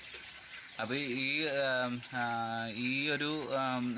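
Mostly a man's voice in long, drawn-out syllables. Under it, and alone for about the first second, a faint steady trickle of water in the bell-siphon grow bed.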